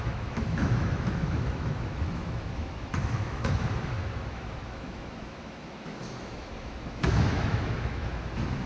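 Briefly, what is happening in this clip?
A basketball being dribbled and bouncing on the court during a one-on-one game, a run of repeated low thuds with now and then a louder impact.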